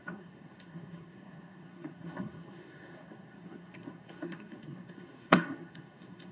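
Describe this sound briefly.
Scattered metallic clicks and knocks of pliers working on a Moen single-handle kitchen faucet's cartridge.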